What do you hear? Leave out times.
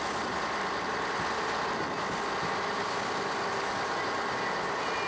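Fishing boat's engine running steadily under way, a constant drone with held tones, with water rushing and splashing along the hull.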